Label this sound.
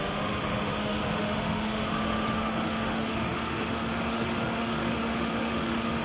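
fire engine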